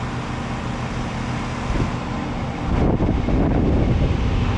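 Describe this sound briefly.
2003 Carrier WeatherMaker 2.5-ton heat pump outdoor unit running through a defrost cycle with a steady mechanical hum.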